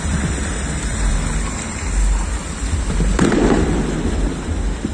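An aerial firework shell bursting: a sharp bang about three and a half seconds in, with a second report a moment later and a short echo, over a steady background rumble.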